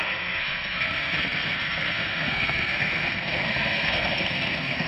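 Aerosol can of coconut whipped topping spraying onto a pancake stack: a loud, steady hiss that starts suddenly and runs on without a break.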